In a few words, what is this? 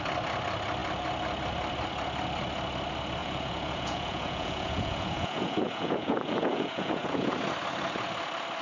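diesel engine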